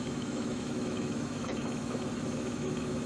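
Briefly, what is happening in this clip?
Steady mechanical hum of a refrigeration condensing unit running.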